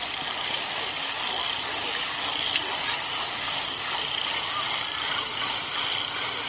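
Fountain jets falling back into the basin: a steady hiss of splashing water, with the chatter of people's voices behind it.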